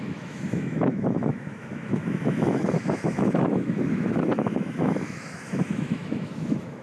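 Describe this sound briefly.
Strong, gusting storm wind buffeting the camera microphone, surging and easing in waves with a few sharp knocks.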